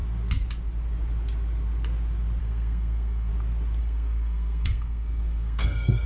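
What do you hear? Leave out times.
A screwdriver and pick clicking and scraping against the steel gland of a mini-excavator's hydraulic ram as the old seals are picked out of it: scattered sharp metallic clicks over a steady low hum.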